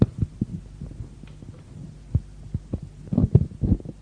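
Irregular soft thumps and knocks, a cluster just after the start and another near the end, over the steady mains hum of an old tape recording.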